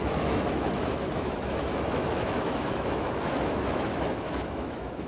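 Firecrackers in a burning Ravan effigy going off in a rapid, unbroken barrage: a dense crackling roar that eases slightly near the end.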